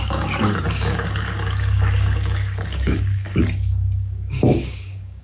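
Carbonated soda poured from cans into glasses of juice, running and fizzing, with a few small clinks. Near the end comes a single sharp knock, the loudest sound.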